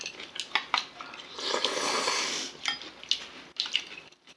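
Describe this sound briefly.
Chopsticks and spoons clicking and scraping against ceramic bowls and a frying pan during a meal, in many short, irregular clicks.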